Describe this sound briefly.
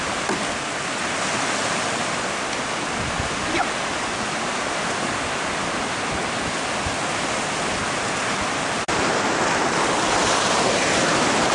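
Sea surf.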